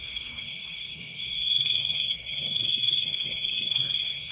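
Night chorus of calling insects and frogs: a loud, rapid trill high in pitch comes in two bouts of about two seconds each, over a steady high ringing of insects.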